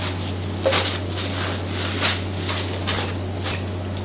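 Soft, scattered rustles and light taps of damp perilla leaves being laid by hand into a glass container, over a steady low hum.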